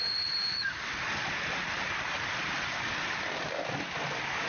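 5-inch gauge live steam model locomotive running along a raised garden-railway track. A high steady squealing tone cuts off about a second in, leaving a steady rushing noise of the engine and its wheels on the rails.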